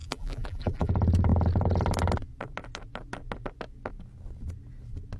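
Thick white liquid poured from a bottle into a shot glass of dark chunks, with a loud gurgling burst of rapid pulses about half a second in that lasts about a second and a half. Small crackling clicks come and go throughout.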